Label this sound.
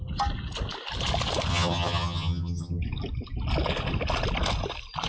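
fish splashing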